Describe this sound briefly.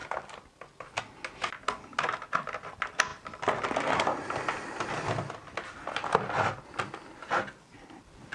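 A small flat-blade screwdriver pushing in and prying the plastic retaining tabs of a Saab 9-3 ICM2 radio unit, with irregular plastic clicks, scraping and knocks as the faceplate is worked loose from the backplate.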